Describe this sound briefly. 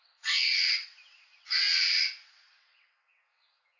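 Squirrel calling.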